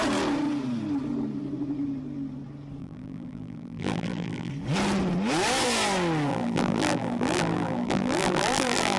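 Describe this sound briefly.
Lamborghini Huracán LP610-4's V10, fitted with an Fi valved cat-back exhaust and catless downpipes, idling and being free-revved at a standstill.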